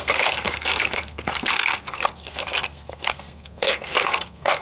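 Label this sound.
sockets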